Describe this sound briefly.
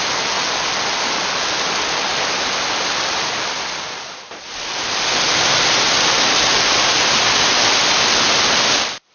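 Rushing water over rocks: a creek runs steadily.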